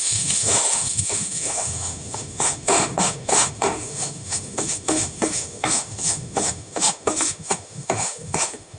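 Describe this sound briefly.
Wooden spatula stirring and scraping dry crumbs around a non-stick pan: an irregular run of short scrapes and light knocks against the pan.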